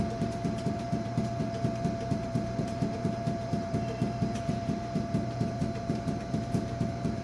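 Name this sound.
bouncing balls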